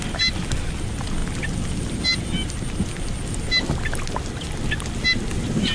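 A bird calling in short, pitched notes about every second and a half, over a low, even background noise.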